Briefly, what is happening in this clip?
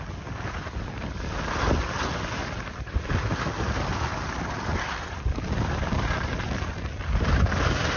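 Wind buffeting the microphone: a rushing noise with low rumbles that swells and eases several times.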